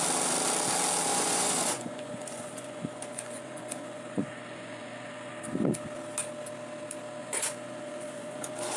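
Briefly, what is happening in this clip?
Industrial 20U-type zigzag sewing machine running fast and steadily, stitching satin-stitch machine embroidery.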